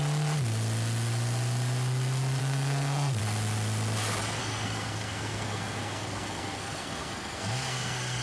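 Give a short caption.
Engine of a Mercedes-AMG GLA 45, a turbocharged 2.0-litre four-cylinder, heard from inside the cabin. It runs steadily at cruise.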